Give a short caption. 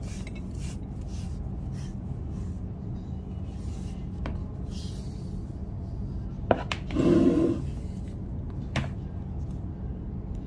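Leather belt with a metal V buckle being handled: soft rubbing of the leather and light ticks from the buckle.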